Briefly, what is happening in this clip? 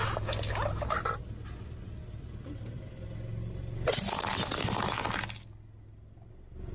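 Objects cracking and breaking as they are crushed under a vehicle's tyres, in several separate crunching bursts.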